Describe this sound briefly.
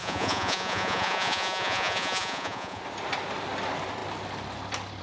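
A sectional garage door rattling as it is raised by hand.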